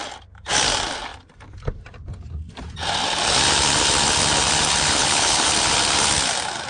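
Power tool on a long socket extension spinning off a 13 mm ground bolt at the back of an LS engine. It gives a few short bursts, then runs steadily for about three and a half seconds before winding down.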